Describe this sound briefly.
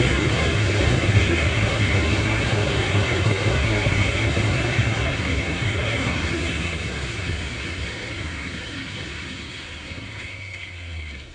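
Snowmobile engine pulling away from low speed with its pitch climbing.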